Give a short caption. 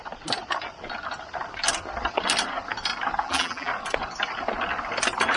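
Footsteps knocking on the wooden planks of a canopy suspension bridge, with the harness's metal clips clicking and clinking against the steel safety cable.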